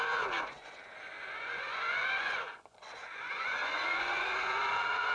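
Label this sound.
RC toy motor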